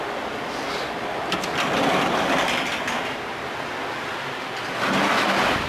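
Glass entrance doors opening, with a few sharp clicks about one and a half seconds in, then a steady rush of outdoor wind on the microphone that swells near the end.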